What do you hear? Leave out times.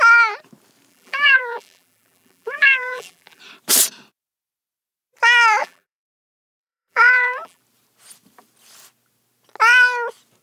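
A cat meowing over and over.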